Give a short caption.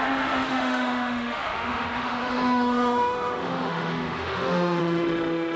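BMW 3 Series saloon driven hard through a race-track corner.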